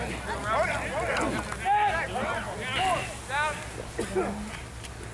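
Shouts and calls from people on a rugby field, scattered and indistinct, carried across open ground over a low steady hum.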